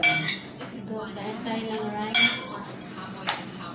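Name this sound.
spoon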